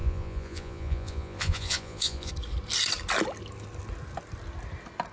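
A string of light, irregular clicks and taps, with one short falling squeak about three and a half seconds in.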